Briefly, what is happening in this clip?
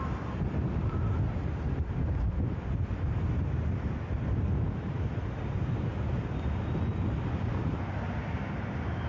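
EMD SD45 diesel locomotive's 20-cylinder two-stroke engine idling with a steady low rumble, with wind buffeting the microphone.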